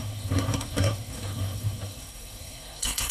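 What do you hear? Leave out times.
A metal spoon clinking and scraping against a stainless steel pot as lumps of tail fat are tapped off it onto cooked lamb.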